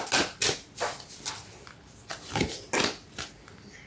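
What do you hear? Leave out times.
Oracle cards being shuffled and handled: a string of soft, irregular papery clicks.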